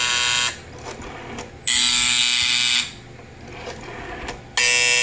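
1A2 key telephone buzzers sounding over the intercom, three separate steady buzzes of about a second each with short gaps between. Each buzz is set off by rotary dialling an extension, and the solid-state key system controller times every rotary-dialled buzz to about one second.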